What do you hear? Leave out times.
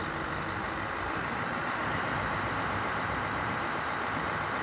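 Scania R164 truck's V8 diesel engine running as the hooklift truck pulls up.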